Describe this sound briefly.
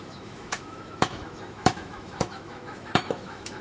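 Heavy curved cleaver chopping goat meat against a wooden stump block.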